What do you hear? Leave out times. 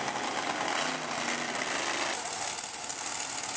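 Loud, rattling engine noise from racing vehicles on a drag strip, distorted on the camera microphone.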